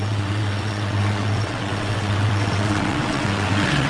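Outdoor background noise with a steady low hum.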